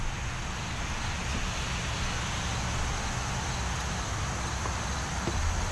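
Open-air ambience: wind rumbling on the microphone under a steady hiss, with a brief click at the very start.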